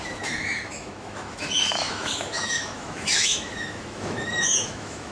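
Yellow-thighed caiques calling: a run of short whistled chirps, with a louder, harsher squawk about three and a half seconds in.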